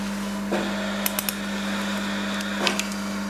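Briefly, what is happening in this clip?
Operating-room ambience: a steady low hum.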